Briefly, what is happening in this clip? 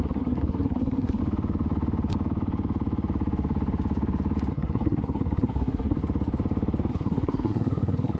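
Honda CRF 450L motorcycle's single-cylinder four-stroke engine running steadily at low revs.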